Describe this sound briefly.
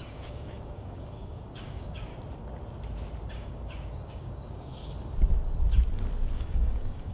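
Steady high-pitched insect chorus, with a few faint ticks and rustles.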